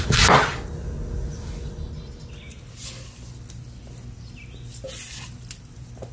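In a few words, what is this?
knife chopping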